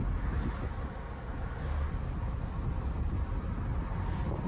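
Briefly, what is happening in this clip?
Pickup truck driving on the road, heard from inside the cab: steady engine and tyre rumble with a few louder bumps along the way.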